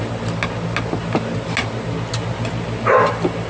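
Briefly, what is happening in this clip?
Dog barking.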